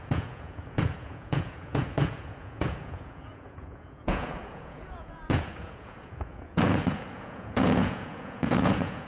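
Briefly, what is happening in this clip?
Daytime aerial fireworks.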